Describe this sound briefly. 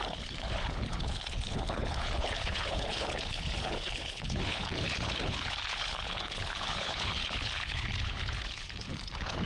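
Footsteps crunching on loose rock scree, with small stones clattering and shifting underfoot at walking pace, over a steady low rumble of wind on the microphone.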